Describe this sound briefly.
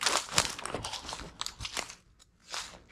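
Footsteps crunching through dry leaf litter on the forest floor, in an uneven series of steps.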